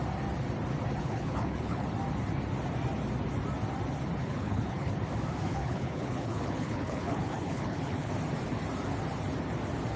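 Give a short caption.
Steady, even noise of an automatic 5-axis CNC spray painting machine and its spray booth running while it paints a wooden door.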